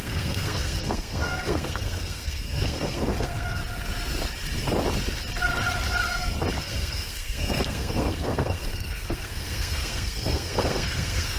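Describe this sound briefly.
Mountain bike rolling fast down a dirt trail, with a steady rumble of tyres and wind buffeting the camera microphone. Its disc brakes give several short squeals as they are dragged, a sign of worn brake pads in the rider's view.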